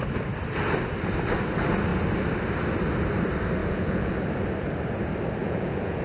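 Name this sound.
ocean surf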